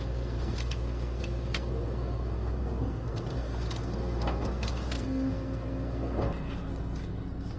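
Excavator's diesel engine running steadily under load as the machine pushes brush onto a burn pile, with branches cracking and snapping now and then. The engine drone drops away about six seconds in.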